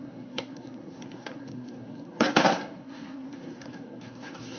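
Scissors giving a couple of light snips through card stock to cut a mitred corner, then a louder brief clatter about halfway through as the scissors are put down on the table.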